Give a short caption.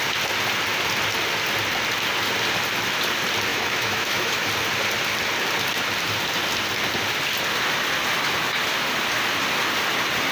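Heavy rain falling steadily on corrugated metal roofs and a flooded paved yard.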